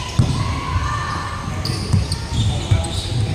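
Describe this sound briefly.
Basketball bouncing on a hardwood gym floor during play.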